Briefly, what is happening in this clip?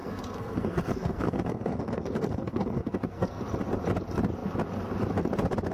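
A car driving, heard from inside: steady engine and road rumble with wind buffeting the microphone and frequent crackles.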